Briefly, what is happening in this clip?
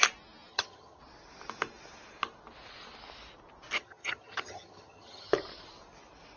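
Irregular sharp clicks and knocks of a cordless drill and a wooden disc being handled on a wooden workbench.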